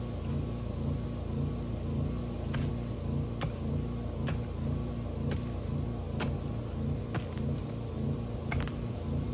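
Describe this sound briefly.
An engine running steadily, with frequent short sharp clicks and knocks over it.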